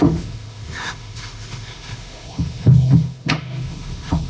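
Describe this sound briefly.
Wooden drawer sliding on a wooden runner inside a cabinet.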